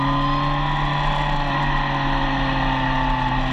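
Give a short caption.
Yamaha FJR1300's 1298 cc inline-four engine pulling steadily at speed, its pitch easing down and climbing back up several times, with a steady rush of wind and road noise.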